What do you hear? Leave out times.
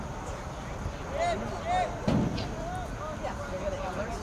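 Distant shouts and calls from players and onlookers at an outdoor soccer game, over a steady low rumble.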